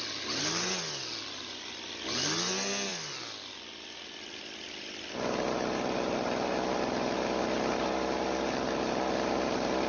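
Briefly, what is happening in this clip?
Homelite string trimmer's small two-stroke engine idling steadily.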